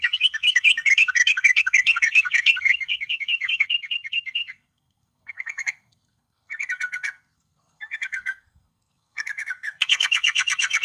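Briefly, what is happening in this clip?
Yellow-vented bulbul (trucuk) singing hard, stirred up by a rival: long runs of rapid chattering notes broken by short bursts and silent gaps.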